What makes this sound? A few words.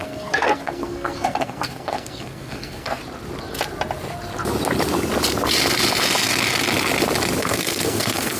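boiling pot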